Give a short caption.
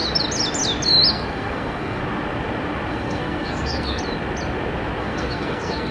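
Japanese white-eye singing.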